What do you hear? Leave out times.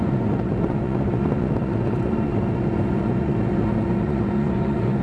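Helicopter cabin noise: a steady, unchanging drone of engines and rotor, with a strong low hum and several higher steady tones, heard from inside the cabin.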